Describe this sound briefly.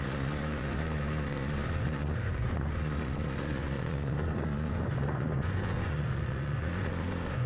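Husqvarna Svartpilen 401's single-cylinder engine running as the motorcycle is ridden, its low note shifting up and down with the throttle, under a steady rushing noise.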